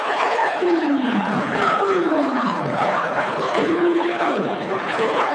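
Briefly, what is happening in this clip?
Boxing crowd in a large hall, shouting and chattering over one another.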